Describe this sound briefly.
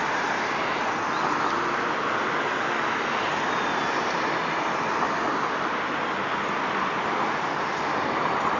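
Steady hum of city road traffic that swells and eases as vehicles pass.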